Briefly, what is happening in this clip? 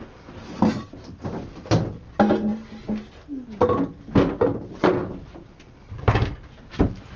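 A run of knocks and clatters.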